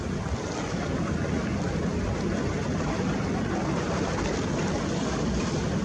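Wind buffeting the camera's microphone at the seashore, with the steady wash of surf beneath it.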